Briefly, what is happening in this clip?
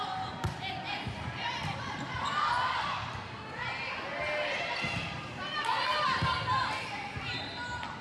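Indoor volleyball rally: sneakers squeaking on a hardwood gym floor.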